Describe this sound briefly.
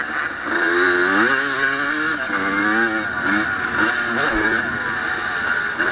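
1989 Honda CR250's single-cylinder two-stroke engine revving hard under a rider, its pitch rising and falling again and again with the throttle.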